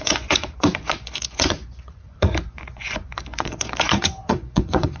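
Clear plastic packaging around an action figure crinkling and crackling as it is handled, in quick irregular clicks with a short lull about two seconds in.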